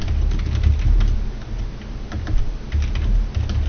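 Typing on a computer keyboard: a run of quick, uneven key clicks.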